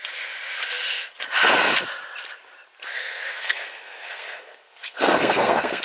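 A woman's heavy, wheezy breathing close to the microphone while walking, with two loud breaths, one about two seconds in and one near the end, and softer ones between. Her breathing is laboured from a chest complaint she likens to asthma.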